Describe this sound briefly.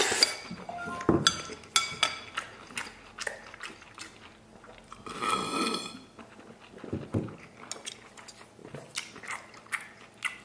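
A person chewing braised pork intestines close to the microphone: wet, irregular chewing and mouth sounds with scattered sharp clicks.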